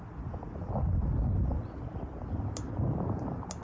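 Low, distant rumble of a jet airliner passing high overhead, swelling and easing, with a couple of faint clicks near the end.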